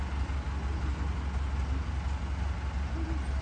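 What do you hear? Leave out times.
Engine of a small tourist road train running steadily while riding, a low hum.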